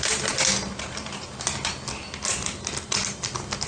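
Paper sachet being handled: short clusters of light clicks and rustles, in about four groups.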